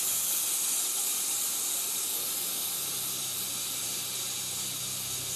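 Pressurised nitrogen hissing out of a refrigerator's sealed system through a compound gauge manifold valve, as the 110 PSI leak-test pressure is vented. It is a steady, loud hiss.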